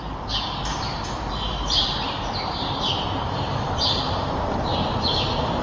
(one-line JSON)
{"title": "Früher Frühling die Vögel freuen sich", "description": "pure expression, no words.", "latitude": "52.50", "longitude": "13.40", "altitude": "39", "timezone": "Europe/Berlin"}